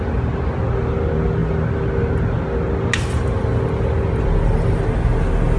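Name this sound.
mister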